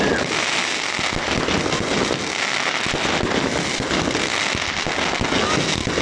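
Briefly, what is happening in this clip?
Fireworks display: a continuous rapid barrage of aerial shells bursting, one sharp bang after another.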